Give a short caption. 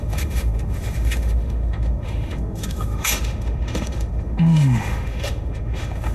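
A person chewing and biting into soft tacos close to the microphone, with wet mouth sounds and a few small clicks and scrapes from handling the food.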